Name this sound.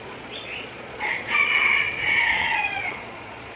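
rooster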